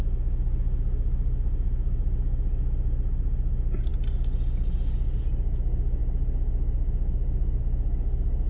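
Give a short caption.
Car engine idling steadily, a low rumble heard from inside the car.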